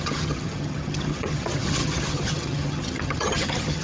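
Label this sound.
cutlery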